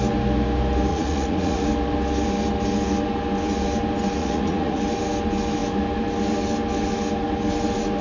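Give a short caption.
Motip grey primer aerosol can spraying in quick, repeated short bursts, a hiss that keeps stopping and starting. A steady low hum runs underneath.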